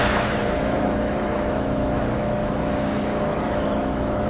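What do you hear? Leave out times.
Indoor ice-rink ambience: a steady mechanical hum with several held tones. It opens with a sharp impact that rings off in the hall.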